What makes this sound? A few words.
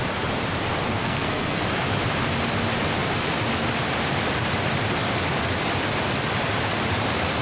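rushing noise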